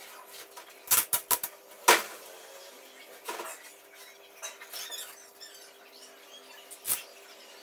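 Book-binding tape being handled and cut while it is stuck over gaps in wooden planks. A quick cluster of sharp ripping and clicking sounds comes about a second in, with another shortly after, then softer scratchy rustling, and near the end a sharp snip of scissors cutting the tape.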